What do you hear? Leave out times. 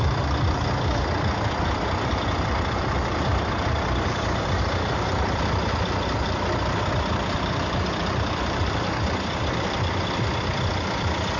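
Heavy truck diesel engine idling, a loud, steady low rumble.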